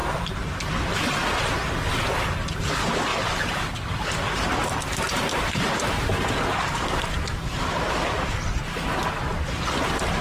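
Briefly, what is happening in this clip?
Surf washing onto a beach, with wind blowing across the microphone.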